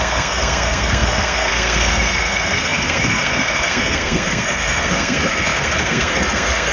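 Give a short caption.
Gafner mini skidder's engine running as the machine drives through snow.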